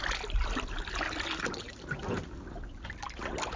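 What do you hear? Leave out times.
A person splashing and dabbling in swimming pool water: irregular splashes and trickling water, rising and falling unevenly, with louder splashes now and then.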